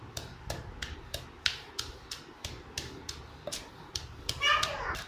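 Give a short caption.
Wooden pestle pounding chopped green chillies and salt in a mortar.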